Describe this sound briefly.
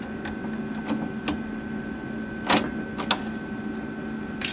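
Sharp mechanical clicks from the Sony floppy drive of a Macintosh SE/30 as a 3.5-inch disk is handled at the slot and comes out.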